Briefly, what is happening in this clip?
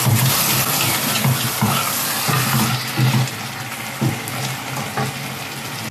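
Steel ladle stirring chicken masala and curd in a stainless steel stockpot, scraping and knocking against the pot's sides, over the steady sizzle of the chicken frying in the masala.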